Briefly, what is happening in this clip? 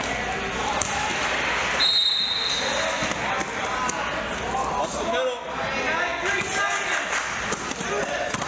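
Basketball game sound in a gym: a ball dribbling and bouncing on a hardwood court, with players' and spectators' voices and shouts throughout.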